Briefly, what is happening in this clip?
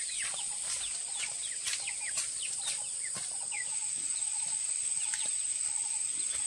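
Outdoor farmyard ambience: a steady high-pitched insect chorus with many bird chirps and repeated poultry clucking.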